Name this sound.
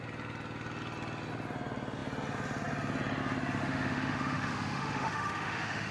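vehicle engine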